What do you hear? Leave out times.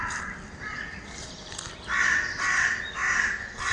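A bird giving a series of short, harsh calls.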